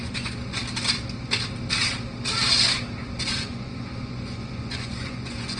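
Kitchen tongs scraping and rubbing fried lumpia through cinnamon sugar on a plate: a run of short, sandy scratching strokes, the longest and loudest about two and a half seconds in, over a steady low hum.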